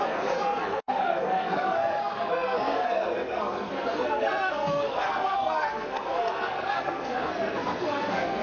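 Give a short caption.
Many voices talking and calling over one another in an unintelligible babble, at a steady level.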